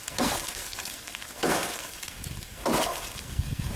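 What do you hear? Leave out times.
Kukri chopping into a thick wooden branch.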